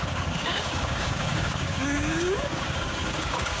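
Open-sided cart driving along, a steady low rumble of the vehicle with wind buffeting the microphone, and a short rising vocal sound about two seconds in.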